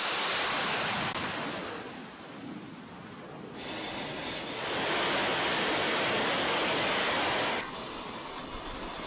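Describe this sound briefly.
Carrier aircraft noise on a flight deck, cut together from several short clips.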